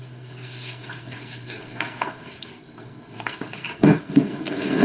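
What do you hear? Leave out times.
Hands handling hard plastic model parts on a wooden workbench: rustling, light clicks and taps, with a pencil being set down.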